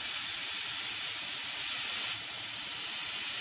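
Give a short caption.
CO2 laser cutter working through 18 mm plywood: a steady, high hiss of the air assist blowing through the cutting head's nozzle onto the cut.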